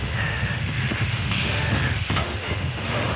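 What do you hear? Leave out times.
Wind buffeting a mountain biker's action-camera microphone, mixed with knobbly tyres rolling over a rough, wet trail and the bike rattling over bumps.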